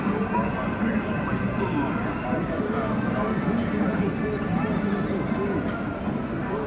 Calçadão de Londrina: Vendedora informal: hippie - Vendedora informal: hippie / informal salesman: hippie
Panorama sonoro: um pequeno aparelho de som instalado em uma barraquinha de uma vendedora informal (hippie) no meio do Calçadão em um sábado à tarde. Ele emitia músicas do estilo rock’n roll brasileiro típico da década de 1970. Sobrepunham-se a elas músicas evangélica e pregação religiosa proveniente da ação de evangelizadores localizados em outra quadra do Calçadão.
Sound panorama: a small stereo set up in a stall of an informal salesperson (hippie) in the middle of the Boardwalk on a Saturday afternoon. He emitted songs of the typical Brazilian rock'n roll style of the 1970s. They were overlaid with gospel songs and religious preaching from the action of evangelizers located in another block of the Boardwalk.